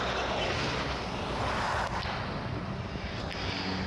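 Motor traffic passing close by on the road. A broad rush of engine and tyre noise swells over the first two seconds as a motorbike goes past. Near the end a van towing a trailer passes with a steady low engine hum.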